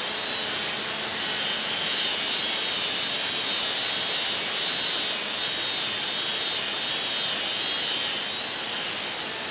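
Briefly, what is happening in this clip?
STIHL MS 382 chainsaw running at full throttle while cutting through a red sandalwood log. The engine note is steady and wavers slightly in pitch under load.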